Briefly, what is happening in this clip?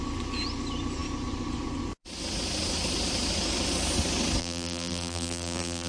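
Outdoor ambience.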